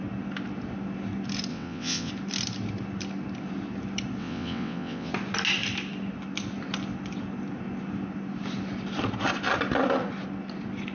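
Socket ratchet wrench clicking in short bursts as the drain plug of the mini excavator's track drive motor is backed out. The loudest run of clicks comes near the end.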